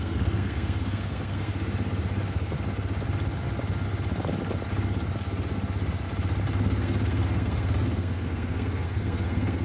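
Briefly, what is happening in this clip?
Small boat engine running steadily with a low hum.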